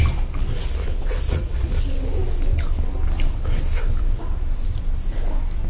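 Close-miked chewing and wet mouth smacking of a man eating hand-fed rice and pork, heard as irregular short smacks and clicks over a low steady hum.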